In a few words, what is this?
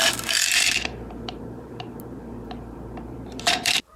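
pill bottle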